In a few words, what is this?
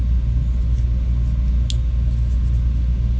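pencil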